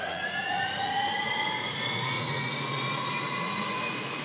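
Rolls-Royce 250 turboprop spooling up on its Hitek Cool Start starter during engine start. It makes a whine of several tones that rise in pitch and level off toward the end.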